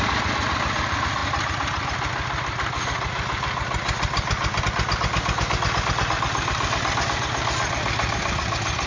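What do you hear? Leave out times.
Two-wheel 'công nông' tractor's single-cylinder diesel engine running under load, hauling a trailer of firewood.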